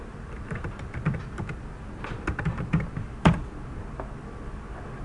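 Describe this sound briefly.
Typing on a computer keyboard: a scattered run of key presses.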